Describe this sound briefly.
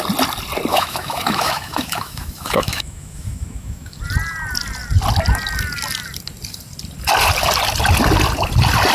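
Shallow muddy water splashing and sloshing as it is stirred by hand and scooped with a woven bamboo basket while wading.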